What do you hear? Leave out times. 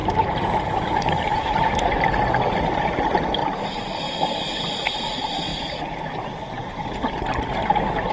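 Underwater camera audio: a steady water hiss.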